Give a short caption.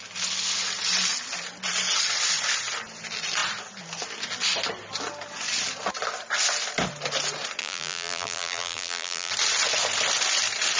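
Thin plastic takeout bags crinkling and rustling as lidded iced-drink cups are packed into them.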